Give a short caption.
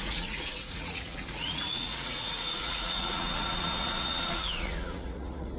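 Water running from the restroom sink's hands-under faucet.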